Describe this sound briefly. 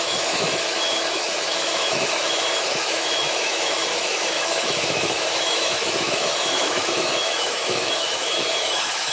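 Electric hand mixer running steadily with a high whine, its beaters whisking through batter in a bowl.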